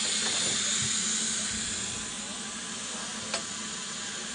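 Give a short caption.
Steam hissing steadily from the low-down pipework of the Ffestiniog Railway double Fairlie locomotive Merddin Emrys.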